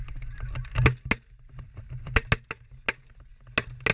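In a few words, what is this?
geese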